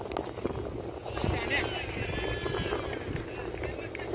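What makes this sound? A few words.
cricket bat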